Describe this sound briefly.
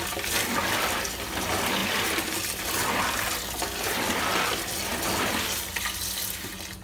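Tap water running in a thin stream into a pot of raw in-shell peanuts as they are washed.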